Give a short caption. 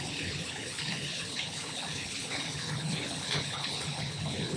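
Floodwater rushing down a street like a torrent: a steady rush with a low churning rumble that swells and fades, and a couple of sharp ticks.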